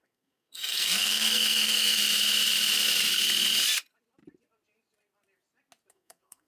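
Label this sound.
cordless drill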